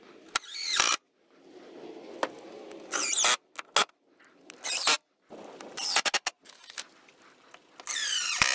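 Cordless drill driving wood screws through a door cross brace into the boards: about five short runs of a whining motor, each falling in pitch, with a few sharp clicks between.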